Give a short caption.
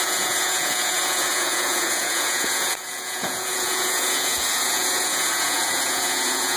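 Robot vacuum cleaner running, a steady hiss from its motor and brushes, with a few brief knocks.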